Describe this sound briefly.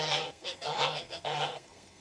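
Domestic geese honking: softer calls first.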